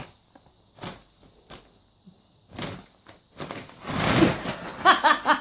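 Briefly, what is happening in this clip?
Paper gift bag and tissue paper rustling and crinkling in short bursts as a cat plays inside it, rising to one loud, longer crackling rush.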